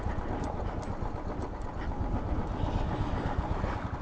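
Royal Enfield 350 single-cylinder motorcycle running, buried under a heavy, steady low rumble.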